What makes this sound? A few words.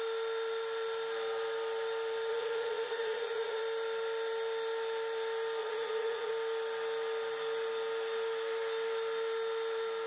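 milling spindle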